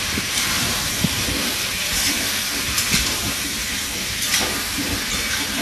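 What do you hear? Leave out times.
Potatoes sautéing with spices in an aluminium kadai, a steady sizzle, while a metal spatula scrapes and clinks against the pan as they are stirred.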